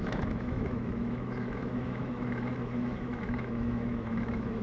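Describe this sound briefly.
Bicycle tyres humming on asphalt while riding.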